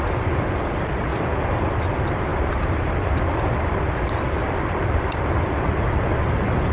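Steady outdoor background rumble and hiss, with a few faint short high chirps and small clicks.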